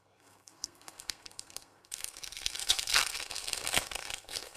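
Foil wrapper of a Topps Chrome Formula 1 trading-card pack being torn open by hand. Faint handling clicks at first, then loud crinkling and tearing from about two seconds in.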